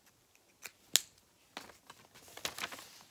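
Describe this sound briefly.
Paper sheets rustling and crinkling as they are handled, with a marker scratching as it colours on the paper and scattered small clicks.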